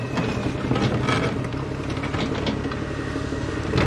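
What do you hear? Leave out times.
Wired-remote toy excavator's small electric motors and plastic gears whirring. The pitch rises and falls over and over as the arm and bucket move, with scattered clicks.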